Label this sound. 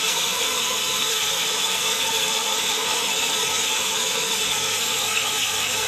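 electric screwdriver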